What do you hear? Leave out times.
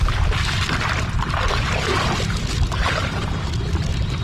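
A person wading through shallow muddy water: irregular splashing and sloshing with each step.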